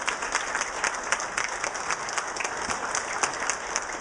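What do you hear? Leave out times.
Sustained applause from a standing audience clapping in a room, steady throughout.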